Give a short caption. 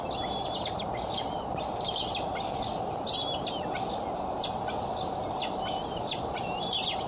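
Bald eagle eaglets' high, thin peeping and chittering calls, repeated all through.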